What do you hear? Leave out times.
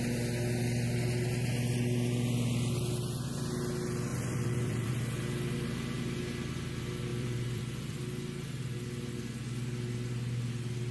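Bob-Cat XRZ zero-turn mower's engine running steadily with its deck cutting tall, thick grass. It passes close by.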